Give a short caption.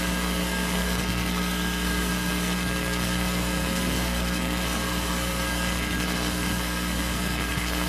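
Steady electrical mains hum with faint hiss, no other sound of note.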